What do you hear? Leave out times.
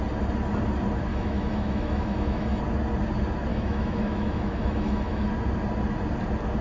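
Steady low drone of a ship's machinery.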